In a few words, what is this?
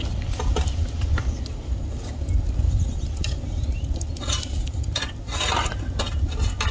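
rooster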